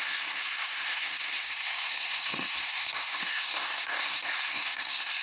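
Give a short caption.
Curry leaves sizzling in hot oil with mustard seeds, cumin and black pepper in a metal kadai, a steady frying hiss.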